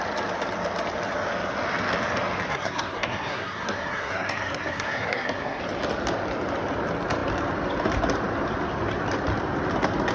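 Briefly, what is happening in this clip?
A toy electric train running on its track: a steady whir and rattle with many light clicks, growing slightly louder as the cars pass close by.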